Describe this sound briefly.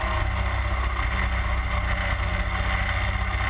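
31 hp Mud Buddy Hyperdrive mud motor running steadily, driving a jon boat along at cruising speed.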